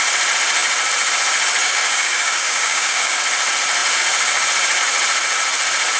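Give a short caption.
1991 Ford F-150 engine revved and held at raised speed, with the new serpentine belt tensioner fitted.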